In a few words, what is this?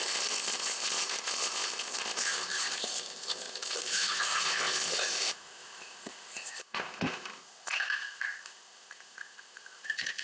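egg beating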